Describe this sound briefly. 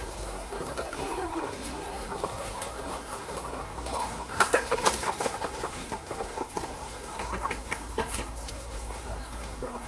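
A flock of caged brown laying hens clucking and calling, with several overlapping voices and a few drawn-out calls at a steady pitch.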